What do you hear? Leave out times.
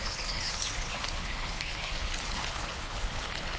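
A hot pan of food, sealed under a baked bread crust, sizzling and crackling.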